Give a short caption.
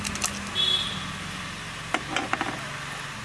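Whole spices (cardamom, cloves, cinnamon) dropped into hot oil in an aluminium pan, with a handful of sharp crackles and pops as they start to fry, over a steady low rumble.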